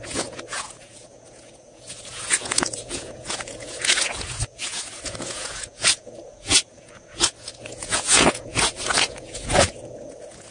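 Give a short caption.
Glossy slime being kneaded, folded and stretched by hand: irregular wet clicks, pops and squelches in clusters, with a couple of quieter pauses.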